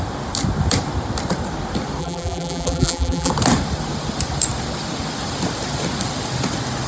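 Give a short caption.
Scattered sharp clicks and knocks as the packing straps of a treadmill's cardboard box are cut with scissors and the box is handled.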